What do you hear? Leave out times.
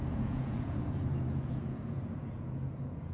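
A motor vehicle's engine running.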